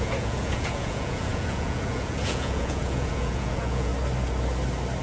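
Steady low rumble of street noise, with a few faint clicks in the first half.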